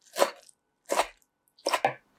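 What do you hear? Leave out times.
A kitchen knife chopping spinach on a wooden cutting board.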